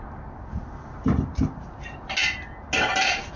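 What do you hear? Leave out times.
Several sharp metallic clanks and short scrapes as a bare Kia 1.6 GDI engine block is tipped and turned over by hand on the floor.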